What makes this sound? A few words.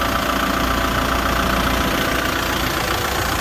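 tractor engine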